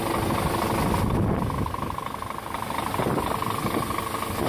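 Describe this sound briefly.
Scania P410 tipper truck's 410 hp Euro 3 diesel engine idling steadily.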